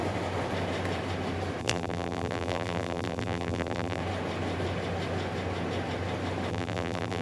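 Steady low mechanical hum with a rushing background noise, and a single sharp click about two seconds in.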